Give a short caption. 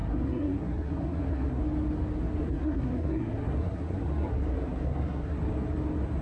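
Steady mechanical hum of escalator machinery.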